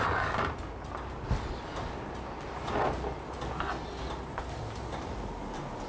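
A metal baking tray of baked choux puffs being slid out of the oven and handled: a scraping rush at the start and another about two and a half seconds in, with a few sharp clunks, over a steady low hum.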